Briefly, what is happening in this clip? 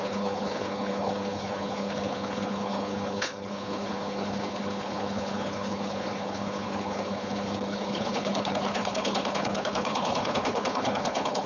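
Milling machine fly cutter taking a light skim cut across a metal block, a steady hum with a fast rattle from the single cutting tool.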